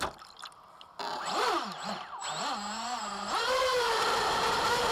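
RC racing boat's motor heard from the onboard camera. After a few knocks of water against the hull, the motor starts about a second in with a whine that rises and falls with the throttle. From about three and a half seconds in it holds a steady whine, with water rushing past as the boat runs at speed.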